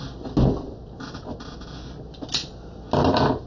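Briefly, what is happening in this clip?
Crinkly rustling of plastic-bagged comic books and packing material being handled, with four louder thumps as comics are set down on the stack on the desk.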